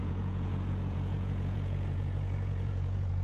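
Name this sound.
tractor engine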